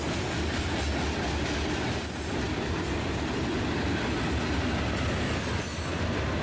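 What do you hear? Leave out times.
CSX manifest freight train of boxcars, tank cars and covered hoppers rolling past, a loud steady rumble of steel wheels on rail with clickety-clack over the rail joints.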